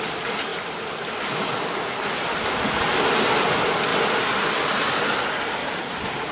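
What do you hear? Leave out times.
Ocean waves washing onto a beach.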